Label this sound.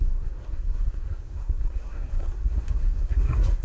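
shotgun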